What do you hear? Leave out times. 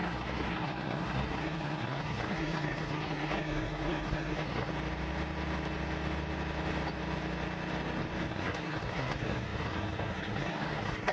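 Steady, loud drone of drilling-rig machinery running on the rig floor while casing is run.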